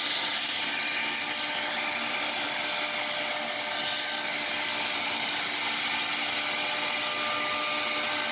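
M1325K3 CNC router's spindle cutting a wood-grain laminated board, with its dust extraction running: a steady machine noise with a constant whine that holds even throughout.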